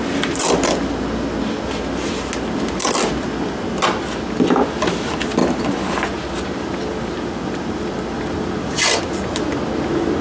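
Red washi tape pulled off its roll and pressed onto a paper journal page: a handful of short rasps and rustles, the loudest about half a second in and near the end.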